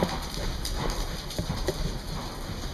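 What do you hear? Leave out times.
Hoofbeats of a horse trotting on arena sand, a run of faint, soft thuds.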